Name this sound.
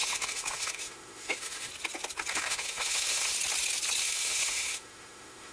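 toothbrush scrubbing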